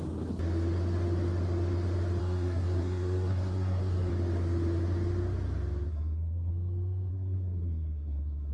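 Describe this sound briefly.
Prinoth Raptor 800 tracked forestry mulcher, a 630 hp machine, working under load as its rotor head shreds orchard trees: a heavy, steady engine drone under dense grinding.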